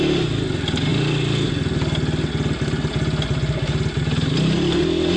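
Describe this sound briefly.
ATV engine running under way, its pitch rising and falling with the throttle.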